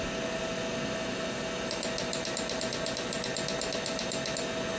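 Rapid, even clicking of a mouse button on a scroll arrow, about twenty clicks at seven or eight a second, starting about two seconds in and stopping shortly before the end. A Macintosh SE/30 hums steadily throughout.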